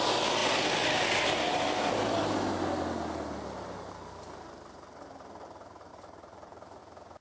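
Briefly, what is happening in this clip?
Case David Brown 995 tractor's three-cylinder diesel engine running as the tractor drives up and past, growing steadily louder as it approaches.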